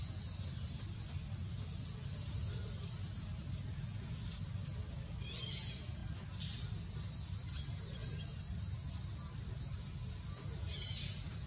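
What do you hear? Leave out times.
Steady high-pitched insect drone, unbroken throughout, over a low rumble.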